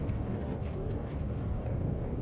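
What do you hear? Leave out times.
Amtrak passenger train running, heard from inside a car as a steady rumble and rattle.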